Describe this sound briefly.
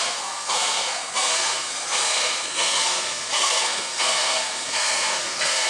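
Puffing Billy NA-class narrow-gauge steam locomotive working under steam.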